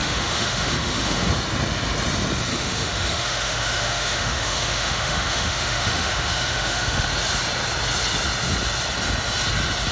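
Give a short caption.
Airbus EC135 T2+ helicopter running on the ground: a loud, steady whine from its twin Turboméca Arrius 2B2 turboshaft engines over a low rotor noise.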